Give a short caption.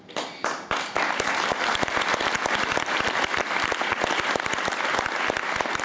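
Audience applauding.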